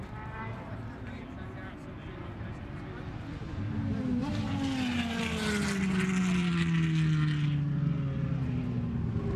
British Motorcycle Grand Prix 2003 ... Practice ... part one ... mixture of 990s and two strokes ...